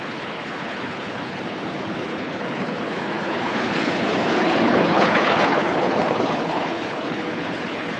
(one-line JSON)
{"title": "Rue Sainte-Catherine O, Montréal, QC, Canada - Peel Street", "date": "2020-12-30 16:26:00", "description": "Recording at the corner of Peel St and Saint-Catherine St. There is a bit more chatter from pedestrians and continuous cars travelling through the snowy conditions. This would be a usual time in which traffic would increase had workplaces been on regular schedules and opened.", "latitude": "45.50", "longitude": "-73.57", "altitude": "50", "timezone": "America/Toronto"}